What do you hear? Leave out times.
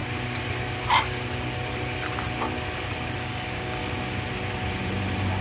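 A steady low mechanical hum, over which a metal spatula clinks against a steel kadai of simmering curry.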